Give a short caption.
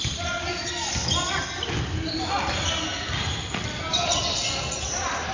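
A basketball being dribbled and bounced on a hardwood gym floor during a pickup game, in short repeated strikes, with players' voices echoing in the large gym.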